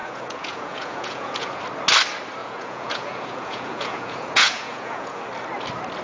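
Armed drill team's drill rifles being struck and handled in unison: two sharp cracks about two and a half seconds apart, with lighter taps and clicks between.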